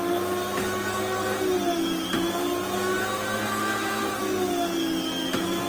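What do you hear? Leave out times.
Small electric deli slicer's motor running with a steady hum.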